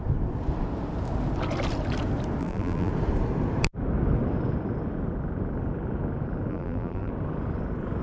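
Wind rushing over the microphone on a small boat at sea: a steady low rumbling noise. It drops out abruptly for an instant about three and a half seconds in, then carries on.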